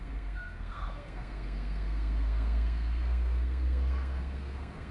Guangfu Rd., 大漢村 Hualien County - In front of the convenience store
In front of the convenience store, In the street, Traffic Sound, The weather is very hot
Binaural recordings